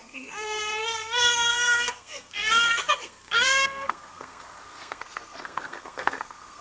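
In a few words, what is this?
baby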